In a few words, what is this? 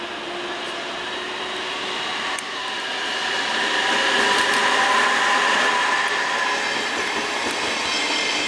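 passenger train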